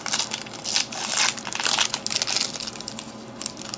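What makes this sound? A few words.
foil wrapper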